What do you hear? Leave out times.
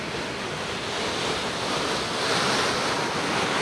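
Ocean surf breaking on a beach: a continuous wash of waves, swelling in loudness now and then as waves break.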